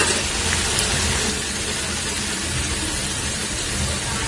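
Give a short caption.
Sliced onions deep-frying in hot oil in a kadhai, a steady sizzle.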